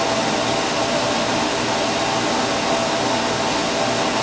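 Steady fan noise: an even whooshing hiss with a faint hum of a few steady tones underneath.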